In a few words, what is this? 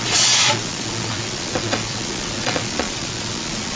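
room tone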